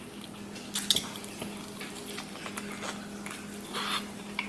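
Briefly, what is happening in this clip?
Close-up eating sounds: wet biting and chewing of a sauce-covered corn cob, with sharp cracks and snaps as snow crab leg shells are broken apart by hand, over a steady low hum.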